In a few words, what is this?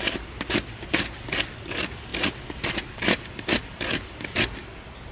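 knife scraping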